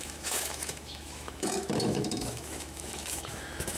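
Kitchen knife scraping and sawing at the packing tape and cardboard of a box, too dull to cut through easily, with a louder metallic clatter about one and a half seconds in.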